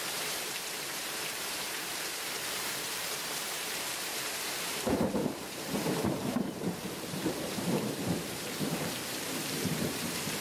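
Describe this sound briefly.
Heavy rain falling steadily on trees and grass, a dense even hiss.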